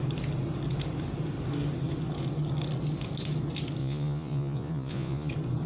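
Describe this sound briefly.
Plastic bags crinkling as they are handled, in irregular short crackles, over a steady low hum.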